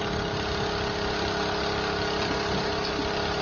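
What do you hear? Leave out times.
Fishing boat's engine running steadily, with occasional short knocks.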